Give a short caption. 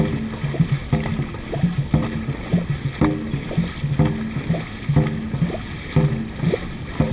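Dragon boat crew paddling in time.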